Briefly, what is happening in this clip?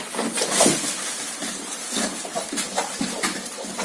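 Seven-week-old Kooikerhondje puppies playing: irregular knocks, scratches and claw-scrabbling on a hard floor and against a cardboard box, with occasional small whimpers and yips.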